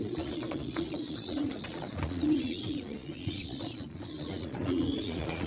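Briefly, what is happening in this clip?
A flock of domestic pigeons cooing continuously in their loft, with steady high-pitched chirping above the cooing.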